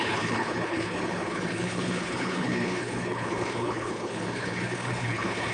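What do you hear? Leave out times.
Hoover Convertible U4401 upright vacuum, fitted with a 12-blade metal fan and a metal beater bar brushroll, running steadily on carpet.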